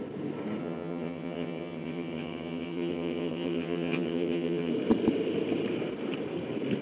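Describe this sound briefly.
H0-scale model train running along the track, heard up close: a steady rumble from its motor and wheels, with a few sharp clicks from the wheels over the rails.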